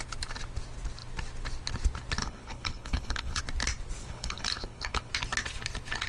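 Insulated screwdriver tightening the earth terminal screws inside a plastic CEE 16 A plug: a rapid, irregular run of small clicks and scrapes as the gloved hands handle the plug body, with the loudest knocks about three and a half seconds in.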